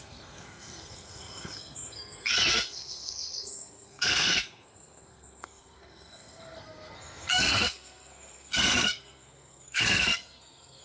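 Sulphur-crested cockatoo screeching: six short, harsh, very loud screams, two in the first half and four more at a steady pace of about one a second near the end.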